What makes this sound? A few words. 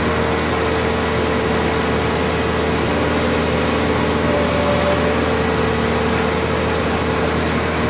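engine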